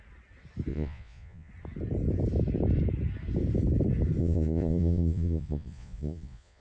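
Low rumbling buffeting on the camera's microphone with a few separate thumps early on, swelling through the middle and dying away about a second before the end.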